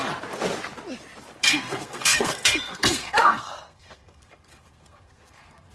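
Steel swords clashing and ringing in a rapid sparring exchange, mixed with short grunts of effort. The exchange stops about three and a half seconds in.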